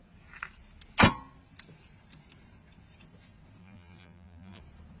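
Hand tools knocking against the rear brake caliper: one sharp metallic clank with a brief ring a little over a second in, and a few lighter clicks and taps.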